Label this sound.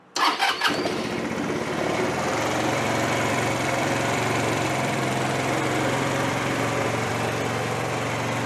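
scooter engine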